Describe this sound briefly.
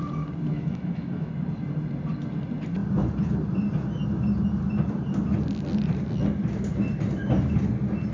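Diesel train heard from inside the carriage.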